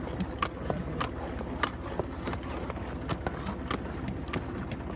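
Metal scrapers scraping and knocking through thickening jaggery against a wooden cooling tray, giving irregular sharp clicks, a few a second, over a steady low hum.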